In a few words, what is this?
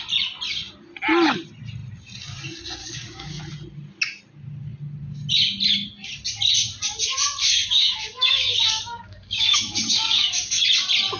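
parakeet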